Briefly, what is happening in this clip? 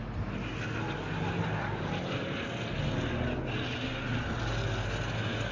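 Drift cars sliding through a corner: engines running at high revs under the steady hiss and skid of spinning rear tyres on tarmac.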